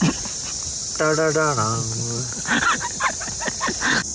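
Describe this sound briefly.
Insects chirring in a steady, unbroken high drone.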